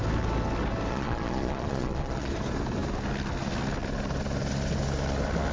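Single-engine helicopter lifting off and flying away, its rotor and turbine running loud and steady.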